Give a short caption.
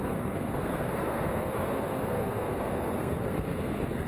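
Steady, loud rush of air buffeting the microphone of a camera mounted on a hang glider's wing in flight.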